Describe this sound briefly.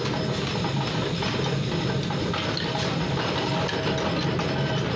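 Heavy mechanical forging presses running steadily, a continuous low machine drone from their motors and flywheels, with occasional light metallic knocks.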